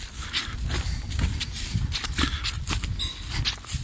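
Footsteps rustling and crunching through dry, dead meadow grass at a walking pace, with a low rumble of wind or handling noise on the microphone.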